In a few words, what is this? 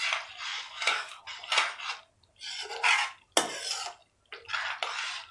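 spoon stirring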